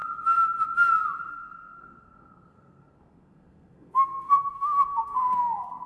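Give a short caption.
Whistling.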